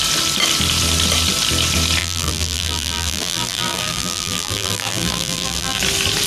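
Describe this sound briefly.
Hot cooking oil with margarine melted into it sizzling steadily in a wok, the oil at frying heat. A few sharp clicks are scattered through it.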